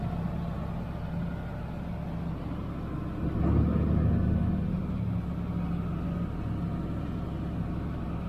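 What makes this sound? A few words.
farm machinery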